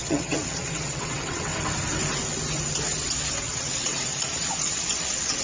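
Onion and spice masala sizzling in oil in a kadai while tomato pieces are stirred in with a spatula. The spatula makes several sharp clicks and scrapes against the pan in the second half, over a steady low hum.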